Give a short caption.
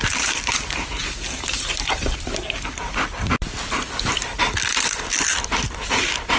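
Bernese mountain dog panting steadily.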